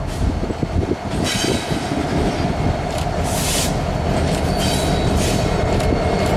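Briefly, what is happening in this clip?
Norfolk Southern track geometry train passing close by.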